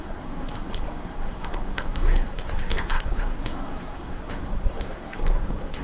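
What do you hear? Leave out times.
Irregular clicks and taps from a computer mouse and keyboard, a dozen or more spread unevenly, over a faint steady low hum.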